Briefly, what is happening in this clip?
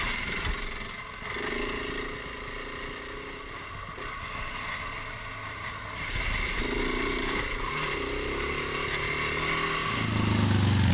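Single-cylinder off-road motorcycle running along a dirt track.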